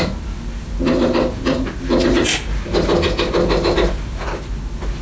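Comb and fingers running through the long hair of a wig on a mannequin head, rubbing and rasping in about three strokes. A sharp click comes about two and a half seconds in.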